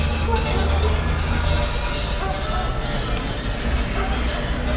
hill above Plaza el Descanso, Valparaíso - ambinence heard on hill above plaza
ambience on a small hill (called Pompeij) above Plaza el Descanso, gas truck, school (they've played a march in the yard), dogs, etc.
(Sony PCM D50, DPA4060)